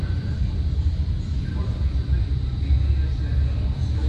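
Steady low rumble of room noise in a large hangar, with faint voices talking in the distance.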